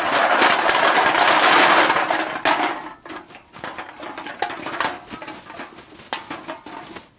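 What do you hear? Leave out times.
A bag of cans being dumped out, the cans clattering and clinking against each other in irregular bursts.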